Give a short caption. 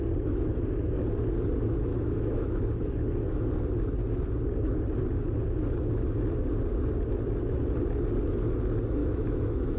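Wind rushing over the microphone of a handlebar-mounted camera on a road bike riding at speed, a loud, steady rumble.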